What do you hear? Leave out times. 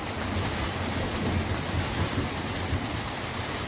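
Steady rain falling.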